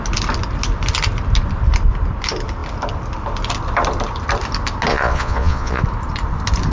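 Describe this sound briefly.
Wind rumbling on the microphone, with scattered sharp knocks and clinks from a person climbing and working on a windmill sail's lattice.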